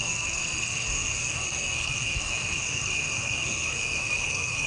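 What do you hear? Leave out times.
Insects trilling.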